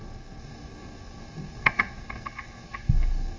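Light clicks and faint ticks of a largemouth bass being unhooked by hand, starting about halfway through, with a soft low thump near the end.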